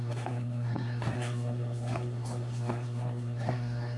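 Felt-tip marker scratching and tapping on a cotton t-shirt in short strokes, heard as faint scattered ticks over a steady low electrical hum.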